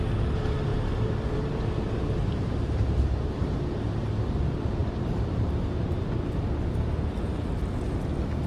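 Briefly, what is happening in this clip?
Outdoor background noise.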